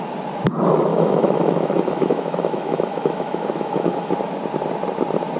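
Muffled underwater river ambience picked up by a submerged camera: a steady low rush of water with a sharp knock about half a second in, then a denser crackle of small ticks.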